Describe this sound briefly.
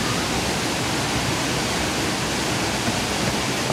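Waterfall pouring into a plunge pool: a steady, full rush of falling water.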